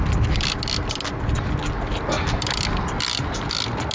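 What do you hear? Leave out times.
Heavy fishing reel ratcheting in rapid, irregular clicks over a steady low rumble.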